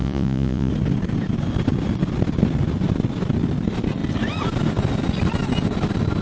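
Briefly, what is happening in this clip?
Test Track ride vehicle speeding up onto the high-speed outdoor run.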